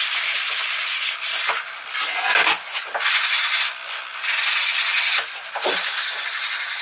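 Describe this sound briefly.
Hand sanding the edge of a hornbeam cutting board with a sanding block: long, even rubbing strokes.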